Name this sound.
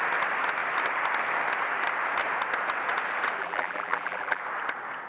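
applause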